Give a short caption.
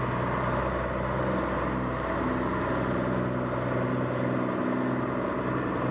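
Kenworth semi truck's diesel engine running as it pulls a tanker trailer across the lot toward the camera.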